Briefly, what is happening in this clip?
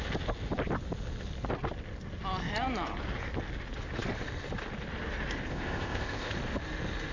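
Mountain bike riding fast over a dirt trail: wind buffeting the microphone over the steady rumble and rattle of the tyres and bike on the rough ground.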